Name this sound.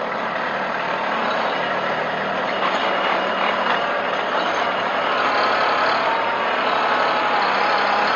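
tractor engine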